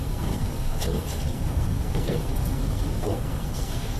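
Cedar boards knocking lightly against each other and the planter frame as they are set into the box bottom by hand: a few soft wooden clacks, the clearest about a second in and just after three seconds.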